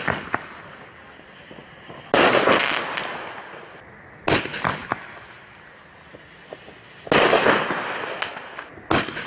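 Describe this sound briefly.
Ghost Killer artillery shells fired one at a time from a mortar tube: a sharp launch thump.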